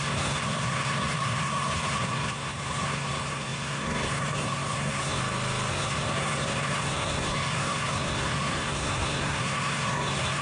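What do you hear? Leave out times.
Engine powering a hydraulic log splitter, running steadily.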